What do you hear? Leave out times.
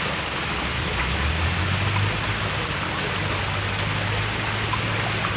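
Small creek's running water, a steady even rush.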